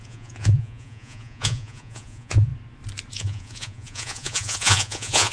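Trading cards and a foil card-pack wrapper being handled on a tabletop: three light knocks about a second apart, then a stretch of crinkling and tearing as a new pack is worked open.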